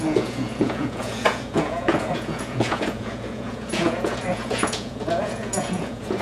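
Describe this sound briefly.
A dog at play with its handler on a laminate floor: scuffling steps and claw clicks, with a few short whines from the dog.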